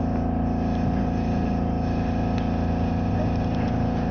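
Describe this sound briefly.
JR West 207 series electric commuter train running, heard from just behind the driver's cab: a steady electric motor hum over wheel and rail noise.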